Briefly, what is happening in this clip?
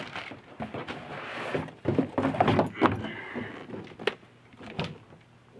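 Cardboard shipping box being unpacked by hand: sticker and cardboard rustling, a dense stretch of scraping and rustling as the hardshell guitar case is slid out of the box, and many small knocks and clicks as the case is handled.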